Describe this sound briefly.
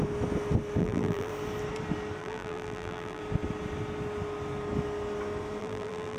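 Volvo EW140C wheeled excavator running with a steady whine.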